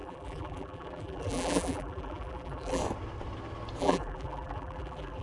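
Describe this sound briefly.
A person slurping instant ramen noodles.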